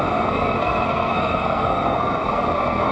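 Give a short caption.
Junior Honda quarter midget's small single-cylinder Honda engine running hard throughout, heard from on board the car.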